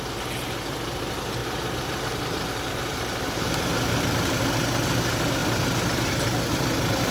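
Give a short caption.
A motor vehicle's engine idling.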